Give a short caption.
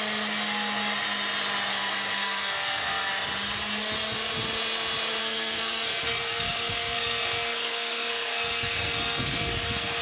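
Benchtop band saw running as it cuts metal bar stock, a steady machine noise with held whining tones.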